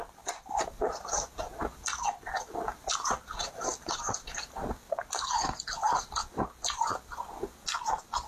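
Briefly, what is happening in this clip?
Close-miked biting and chewing of frozen ice blocks: a dense, irregular run of crunches and crackles from the mouth throughout.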